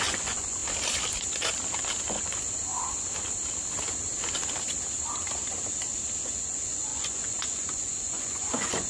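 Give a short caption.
Steady high-pitched drone of insects.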